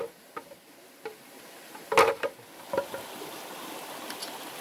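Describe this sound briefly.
Machete blades striking green bamboo.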